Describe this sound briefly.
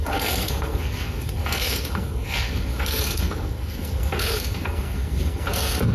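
Ratcheting torque wrench clicking as it winds the puller's forcing screw, drawing a diesel injector out of a Ford EcoBlue 2.0 engine now that the injector has broken free. About six louder sharp clicks stand out among fainter ones, over a low steady hum.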